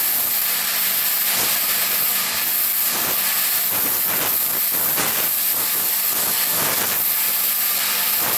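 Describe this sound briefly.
High-pitched hissing sound from a highly directional speaker, its level flickering and wavering as hot air from a heat gun blown across the beam bends the sound away, over the heat gun's blower noise.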